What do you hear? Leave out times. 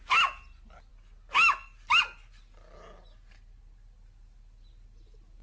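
Black-and-tan puppy barking.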